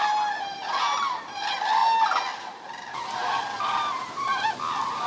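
A flock of migrating common cranes calling in flight overhead, many loud trumpeting calls overlapping continuously.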